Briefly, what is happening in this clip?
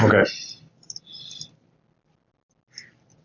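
A short pitched voice sound sliding down, running into a spoken "okay".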